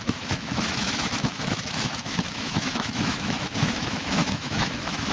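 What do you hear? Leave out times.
Mountain torrent rushing and splashing over rock, with wind buffeting the microphone.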